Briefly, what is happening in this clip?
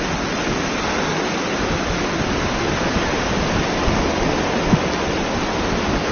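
Steady rushing of sea surf breaking along a beach.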